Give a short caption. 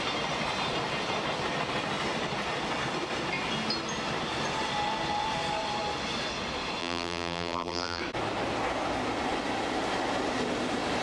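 Freight train of hopper wagons, container flats and a heavy Schnabel car rolling past behind an EH200 electric locomotive: a steady rumble and clatter of wheels over the rails, with faint squealing tones from the wheels now and then.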